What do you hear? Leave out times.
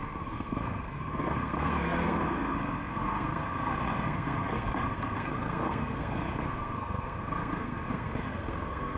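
Motocross bike engine running at low revs under the rider, with other dirt bikes running and revving nearby.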